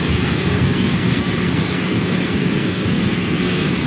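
Steady rushing noise with a low, even hum underneath, unchanging throughout.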